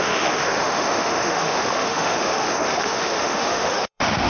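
Steady, even rush of flowing river water. It cuts out completely for a moment about four seconds in.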